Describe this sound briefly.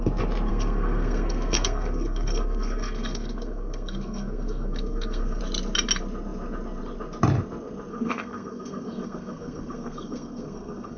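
Pieces of a homemade steel latch handled and fitted together by hand: scattered light metal clinks and taps.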